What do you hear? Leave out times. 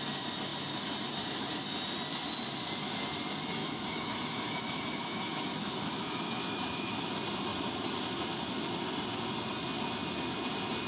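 Yak-42D's rear-mounted Lotarev D-36 turbofan engines heard from inside the passenger cabin during the takeoff roll.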